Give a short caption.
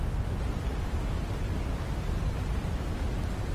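Steady rain, a dense even hiss with no separate drops or thunder.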